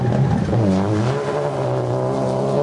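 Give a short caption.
2008 Subaru WRX STi rally car's turbocharged flat-four engine revving hard under load as the car slides on dirt.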